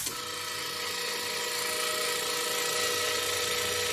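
A click, then a steady mechanical whir: a hum of several held tones over a hiss, slowly growing a little louder.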